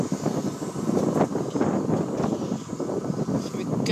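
Wind buffeting the microphone in ragged gusts, over the low rumble of a Class 153 diesel railcar that has just gone through the crossing.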